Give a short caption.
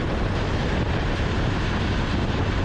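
BMW F850GS Adventure motorcycle cruising at about 90 km/h. Its parallel-twin engine runs steadily under a constant rush of wind and road noise.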